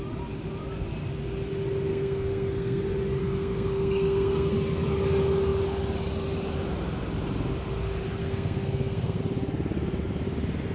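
Electric inflatable blower running, a steady hum with a constant tone over a low rumble, growing louder about halfway through and easing off again.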